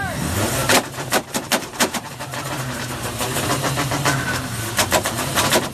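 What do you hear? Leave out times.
Idling car engine under crowd chatter.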